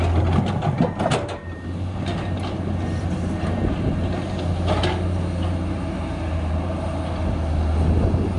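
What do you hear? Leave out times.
Komatsu PC210 hydraulic excavator's diesel engine running steadily under digging load, with occasional knocks. A warning alarm sounds in three runs of quick, evenly spaced beeps.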